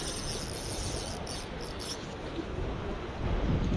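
Shallow river running over rocks: a steady rush of water, with a faint high-pitched chirring over it for about the first two seconds.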